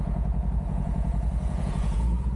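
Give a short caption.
Kawasaki Ninja 400's parallel-twin engine idling.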